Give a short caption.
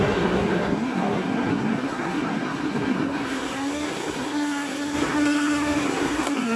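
Crickets chirping.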